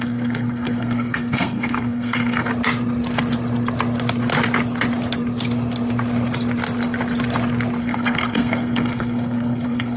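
Screwdriver turning a small screw into the plastic motor housing of a Big Mouth Billy Bass singing fish, with scattered light clicks and taps of the plastic parts over a faint steady hum.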